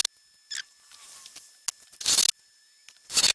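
Cordless DeWalt drill driving screws into the chimney boot's flange on a metal roof, in three short bursts.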